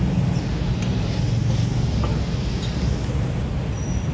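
Steady low rumble of outdoor background noise, with a few faint light clicks on top.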